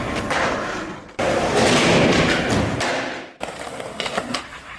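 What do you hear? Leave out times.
Skateboard wheels rolling over a rough asphalt skatepark surface, with a few clacks of the board.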